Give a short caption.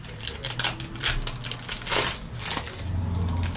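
Foil wrappers of 2012-13 Panini Prime Hockey card packs crinkling and tearing in the hands as the packs are pulled open: a run of quick, irregular crackles.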